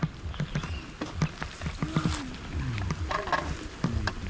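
Tilapia deep-frying in a large amount of hot oil, crackling and popping irregularly. Twice, about halfway through and again near the end, a low wavering sound rises and falls over the crackle.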